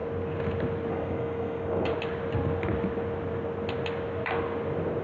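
Computer keyboard keys tapped now and then: a few sparse, sharp clicks, the loudest about four seconds in, over a faint steady hum.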